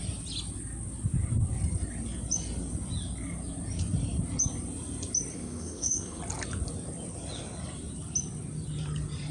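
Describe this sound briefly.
Small birds chirping repeatedly in short, high calls throughout, over a low rumble.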